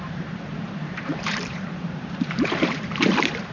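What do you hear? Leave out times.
Water splashing in irregular bursts as a hooked queenfish thrashes at the surface while it is played in to the rocks.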